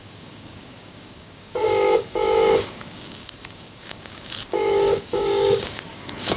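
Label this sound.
telephone ringback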